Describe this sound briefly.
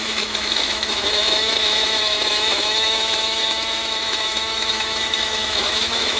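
Magic Bullet blender's motor running steadily while it crushes frozen mixed fruit.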